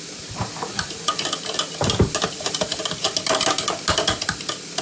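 Raw eggs being stirred in a plastic cup with a utensil: a quick, irregular clatter of taps against the cup's sides.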